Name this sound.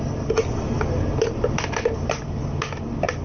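tapping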